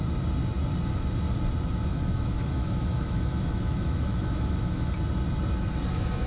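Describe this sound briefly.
Furnace fan motor running steadily: a low rumble with a faint whine, with a few light clicks now and then.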